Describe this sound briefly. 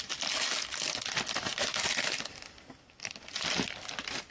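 Foil wrappers of Topps trading-card packs crinkling and tearing in several bursts as the packs are handled and ripped open.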